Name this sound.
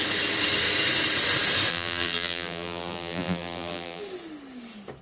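track saw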